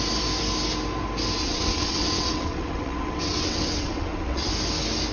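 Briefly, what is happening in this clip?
Aerosol spray-paint can spraying in many short bursts of hiss, with brief pauses between passes, over a steady hum.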